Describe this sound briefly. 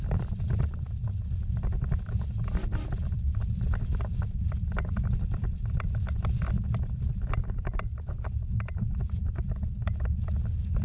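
Vehicle driving fast over a rough dirt road, heard from inside the cabin: a loud, steady low rumble of engine and tyres, with frequent short knocks and rattles.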